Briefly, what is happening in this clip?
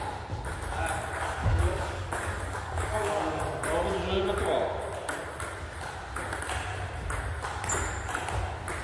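Table tennis rallies: the plastic ball clicking off the paddles and bouncing on the table in quick alternation, over and over.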